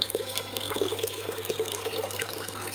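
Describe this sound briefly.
Aquarium water trickling and splashing over a steady low hum.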